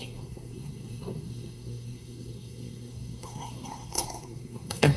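Someone drinking quietly from a glass mug: faint swallows over a low steady hum, with a few short sharp clicks near the end.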